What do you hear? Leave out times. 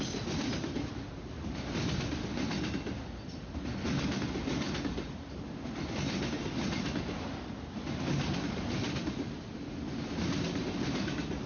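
Freight train of autorack cars rolling past close by.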